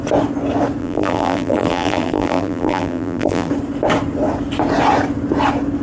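Wooden spatula stirring and scraping a thick, sticky singhara (water chestnut flour) barfi mixture around a metal kadhai, the mixture stiff enough to pull away from the pan's sides: irregular scrapes and soft knocks about two a second, over a steady low hum.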